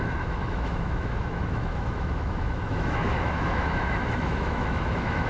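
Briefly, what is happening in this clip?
Kintetsu 7000-series electric train running at speed, heard from the driver's cab: a steady rumble of wheels on rail with a faint steady high hum.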